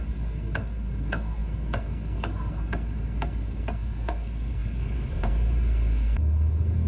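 Meat cleaver chopping grilled chicken on a wooden chopping block, about two chops a second, stopping about four and a half seconds in. A low rumble of road traffic runs underneath and grows louder after the chopping stops.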